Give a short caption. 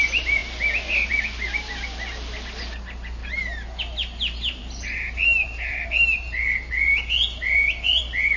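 Birds chirping rapidly and continuously in many short high calls, over a steady low hum.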